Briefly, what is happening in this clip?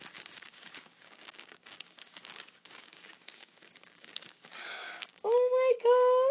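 Package wrapping crinkling and tearing as it is ripped open by hand.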